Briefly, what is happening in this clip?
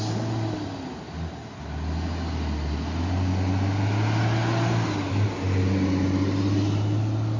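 Diesel engine of a heavy truck loaded with bricks pulling away and accelerating.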